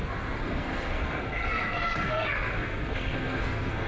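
Busy hypermarket ambience: a steady low hum with a child's high-pitched voice calling out briefly about two seconds in, sliding down at the end, and a single sharp click in the middle of it.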